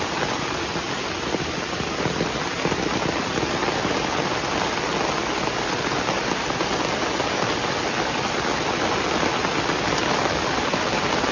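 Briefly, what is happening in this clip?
Heavy rain falling steadily.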